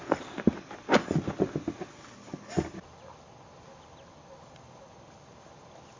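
Boxer puppies scuffling and bumping against the microphone, a rapid run of close knocks and thumps. About three seconds in this gives way to a quiet, steady outdoor background.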